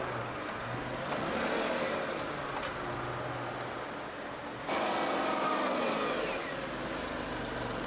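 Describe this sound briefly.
A sharp click and a few lighter clicks.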